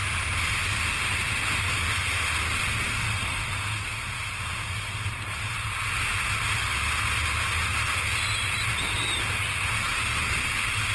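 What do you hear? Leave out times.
Wind rushing over a helmet-mounted GoPro HD camera during a descent under an open parachute canopy: a steady rushing noise with a low rumble.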